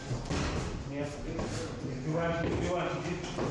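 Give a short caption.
Boxing-glove punches landing with sharp smacks, several times in quick pairs of two, the double jab known as the postman's punch, echoing in a large gym hall.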